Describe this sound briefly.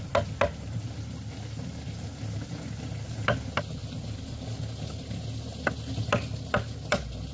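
Cooking in a kitchen.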